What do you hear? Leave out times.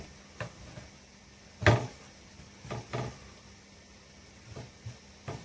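Irregular soft taps and knocks of hands working thin squares of dough on a wooden board.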